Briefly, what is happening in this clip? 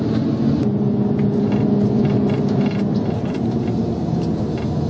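Forestry harvester's engine and hydraulics running steadily under load, heard inside the operator's cab, with scattered clicks and knocks from the working harvester head.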